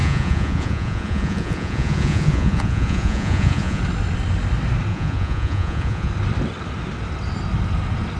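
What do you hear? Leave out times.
Heavy diesel earthmoving machinery running steadily.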